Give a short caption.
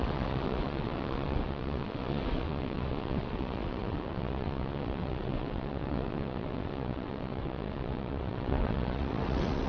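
Rough surf breaking and washing over coastal rocks, a steady rush of churning water, with wind buffeting the microphone.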